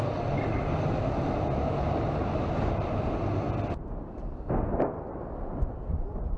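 Steady, loud engine and running-gear noise of a Z-marked armoured vehicle crossing the port quay. About halfway through it cuts off, replaced by wind buffeting the microphone with two short louder swells.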